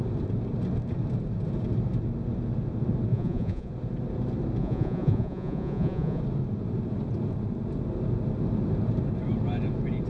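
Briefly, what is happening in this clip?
Renault Mégane RS 250's turbocharged 2.0-litre four-cylinder running under way, heard from inside the cabin with tyre and road noise, its note rising and falling as the car accelerates and eases off through the bends.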